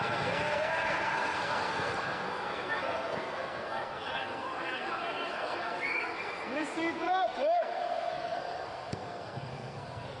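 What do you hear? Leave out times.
Players and spectators shouting and calling across a large, echoing indoor football hall over a steady hubbub of voices.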